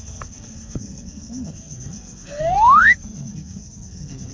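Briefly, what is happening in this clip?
Steady high-pitched chorus of crickets in the mangroves.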